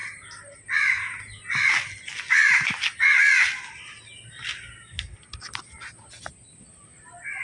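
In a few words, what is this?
animal call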